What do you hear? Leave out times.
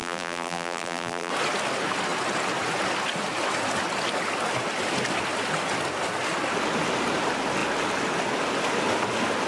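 Shallow stream rushing over rocks: a steady, even rush of water, its tone shifting slightly a couple of times.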